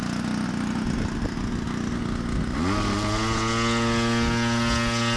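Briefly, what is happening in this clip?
Gas-powered RC airplane engine running.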